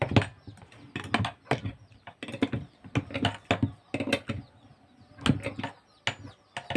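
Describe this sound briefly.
Irregular metal clicking and clinking as a router's bit, washers and collet nut are worked by hand with a spanner.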